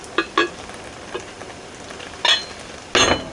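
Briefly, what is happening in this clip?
Gnocchi in tomato sauce sizzling in a pan while being stirred, with the scrape and click of utensils against the pan.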